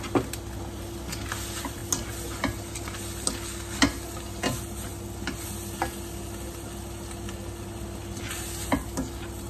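A spatula clacking and scraping against a wok as stir-fried wombok and choy sum are tossed, with irregular knocks and a low sizzle underneath. The sharpest knock comes right at the start.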